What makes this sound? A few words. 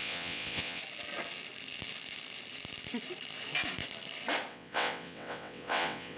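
arc welder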